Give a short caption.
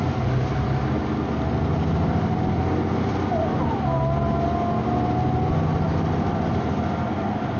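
Caterpillar C9 diesel and ZF Ecomat automatic transmission of a 2004 Neoplan AN459 articulated bus, heard from on board.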